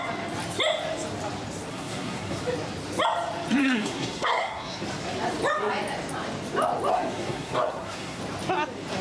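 Small dogs yapping, about nine short sharp barks at uneven intervals, over a background of people talking.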